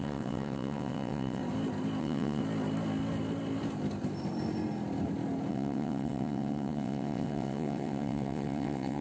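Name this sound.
motorcycle engine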